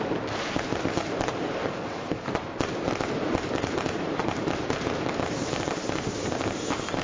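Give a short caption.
A dense, continuous crackle of New Year's Eve fireworks and firecrackers going off all around, pop after pop.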